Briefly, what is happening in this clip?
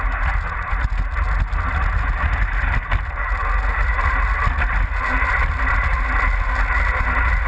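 An RC car driving, heard from a camera mounted on its body: a heavy, steady rumble and hiss of the drive and wheels running over snow and then onto a concrete driveway.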